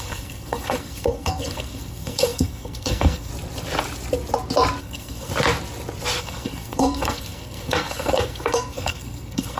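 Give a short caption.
Gloved hands turning and rubbing seasoned beef ribs in a stainless steel bowl.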